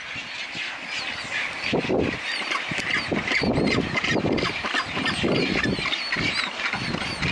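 Southern rockhopper penguins calling in their colony: many overlapping calls, with louder ones about two, four and five and a half seconds in.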